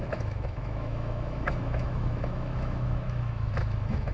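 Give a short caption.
Honda ADV150 scooter's single-cylinder engine running steadily as it rides along a rough dirt track, with scattered sharp clicks and crunches from the loose surface under the tyres.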